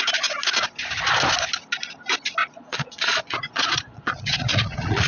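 Square steel tube bars and small offcuts handled on a concrete floor: a string of light metallic clicks and knocks, with a longer scrape about a second in. A low rumble comes in near the end.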